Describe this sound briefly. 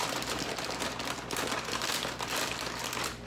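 Parchment paper crinkling in irregular rustles as it is folded up by hand and closed like a shopping bag into a baking packet.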